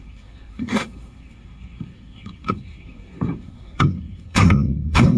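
Hammer blows on a steel grommet-setting tool, driving a half-inch metal grommet through a carpet step mat: about six sharp knocks spaced roughly a second apart, the last three the loudest.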